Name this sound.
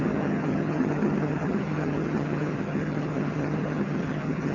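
rocket engine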